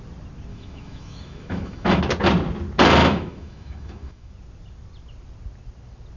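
Knocking on a wrought-iron security screen door: a few quick knocks about two seconds in, then one louder bang.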